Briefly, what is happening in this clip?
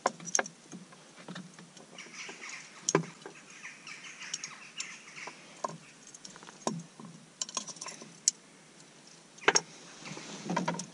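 A pike being landed and unhooked in a small rowboat: scattered knocks and thumps of the fish and tackle against the boat's wooden boards, with light metallic clicks from the hook remover.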